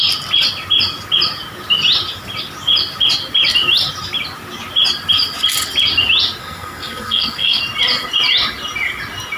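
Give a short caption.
Small birds chirping faintly: short, sharp high calls repeated in irregular runs.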